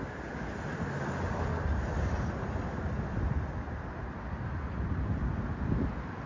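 Wind buffeting the microphone outdoors: an uneven, gusting low rumble over a steady hiss.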